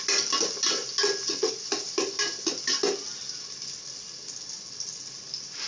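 Garlic, onion and ginger sautéing in oil in a metal pot, a sizzle, while a utensil scrapes and taps against the pot several times a second; the stirring stops about two and a half seconds in, leaving the steady sizzle.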